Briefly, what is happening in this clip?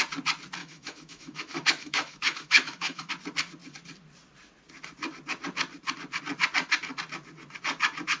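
Wooden stylus scratching quick, short strokes into the black coating of a scratch-art paper sheet, a rapid dry scraping that comes in bouts with a few brief pauses.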